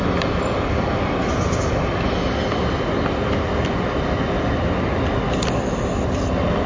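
Steady low rumble of a large container ship's diesel engine as the ship passes close by, with a few faint clicks.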